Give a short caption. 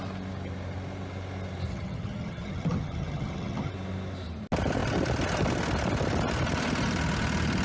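2018 Bobcat S570 skid steer's four-cylinder diesel engine running as the machine moves about.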